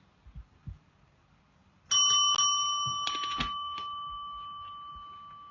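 Chrome desk call bell struck by a cat's paw about two seconds in, giving one clear ding that fades slowly over several seconds, with a few more quick taps and rattles on it about a second later. The cat is ringing the bell to ask for a treat.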